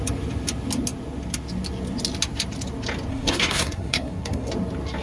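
Sharp clicks and metallic clinks from handling a coin payphone, with a longer clatter about three and a half seconds in, over a steady low rumble.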